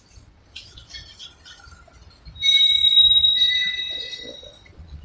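Freight cars' steel wheels rolling past with a low rumble. A little before halfway they let out a loud, steady high-pitched squeal of several tones at once, lasting about two seconds, with shorter squeaks before and after it.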